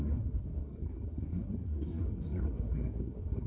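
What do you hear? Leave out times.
Road noise inside a moving Mercedes-Benz car on a highway: a steady low rumble of tyres and engine, with frequent small clicks and rattles from the cabin.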